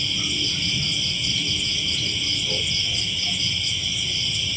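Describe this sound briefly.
Night chorus of crickets, a steady high-pitched trilling with a fast pulse.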